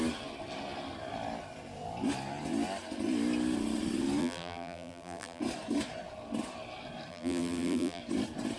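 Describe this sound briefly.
Dirt bike engine revving up and down in repeated short bursts of throttle, dropping back between surges, as the bike is ridden over rough trail.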